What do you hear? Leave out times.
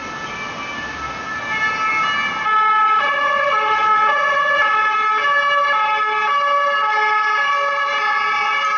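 Two-tone sirens of French Police Nationale vehicles passing in city traffic, an alternating high-low wail.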